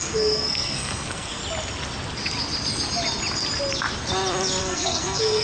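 Swamp ambience of insects and birds calling: repeated high chirps, short low notes here and there, and a longer low call with several pitches about halfway through, over a steady low rumble.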